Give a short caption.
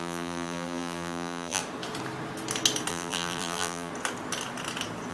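A puppy playing on a tiled floor.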